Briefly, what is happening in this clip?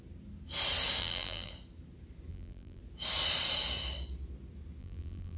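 A woman's breathing.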